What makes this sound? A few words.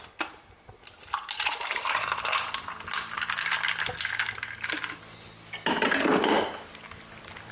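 coffee pouring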